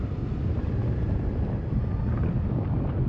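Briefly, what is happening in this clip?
Ride on an electric mountainboard over a gravel and dirt forest trail: wind buffeting the microphone over a continuous rumble of the wheels, with a faint whine that rises and falls with speed.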